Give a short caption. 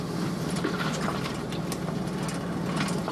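Off-road vehicle's engine running low and steady, heard from inside the cab, with scattered sharp knocks and clunks at irregular moments.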